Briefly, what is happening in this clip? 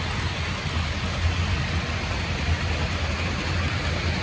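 HO scale model freight train rolling past on the track: a steady hiss of the cars' wheels on the rails over a low hum.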